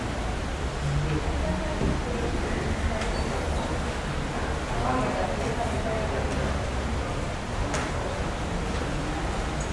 Cra., Medellín, Antioquia, Colombia - Ambiente Biblioteca UdeM
Descripción: Biblioteca de la Universidad de Medellín.
Sonido tónico: fuente, murmullos, sillas siendo arrastradas
Señal sonora: teclas de computador, pasos, hojas de cuaderno, llaves, persona tosiendo, abriendo y cerrando una cartuchera, poniendo lapiceros sobre la mesa.
Técnica: grabación con Zoom H6 y micrófono XY
Grupo: Luis Miguel Cartagena, María Alejandra Flórez, Alejandra Giraldo, Santiago Madera y Mariantonia Mejía
Región Andina, Colombia